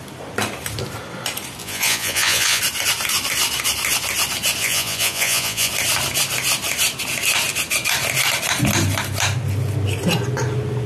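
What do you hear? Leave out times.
Handheld garlic press crushing a garlic clove.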